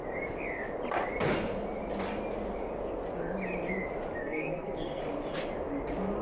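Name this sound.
firewood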